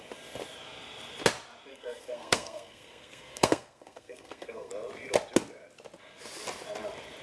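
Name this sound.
VHS tape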